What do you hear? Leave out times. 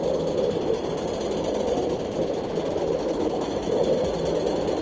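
Coal-fired 3.5-inch gauge LBSC Juliet live steam locomotive running under steam, its exhaust beating in a rapid, steady rhythm.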